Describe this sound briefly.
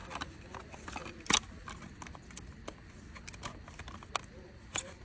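Plastic clicks and taps as a wood-grain trim panel is fitted into its black plastic housing.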